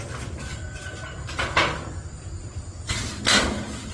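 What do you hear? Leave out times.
Irregular knocks and thumps, about six of them.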